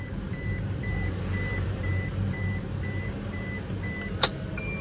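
Toyota Fortuner dashboard warning chime beeping with the ignition switched on: short high beeps about two a second, then one longer beep about four and a half seconds in. A sharp click comes just after the start and another shortly before the long beep, over a steady low hum.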